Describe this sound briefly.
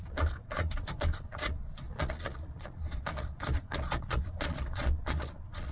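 Hand ratchet with an extension clicking in short uneven runs as it backs out the 7 mm screws that hold a car radio in the dashboard.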